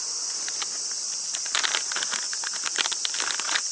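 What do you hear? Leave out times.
Steady, loud chorus of cicadas, with the crackle and rustle of a plastic lure package being torn open and handled.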